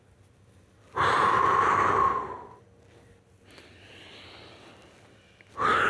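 A person breathing out audibly through the mouth: a long exhale about half a second in that fades away over about a second and a half. A faint breath in follows, and another exhale begins near the end. These are the paced breaths of a warm-up exercise, breathing out as the elbows close together.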